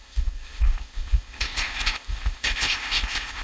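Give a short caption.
Running footfalls on a snow slope, each stride thudding through a body-worn action camera in a quick, steady rhythm.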